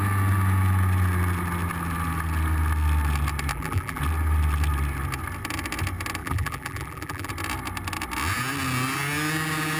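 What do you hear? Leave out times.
Small 50cc two-stroke dirt-bike engine under way, revving up and easing off again and again, its pitch rising and falling with the throttle and gear changes.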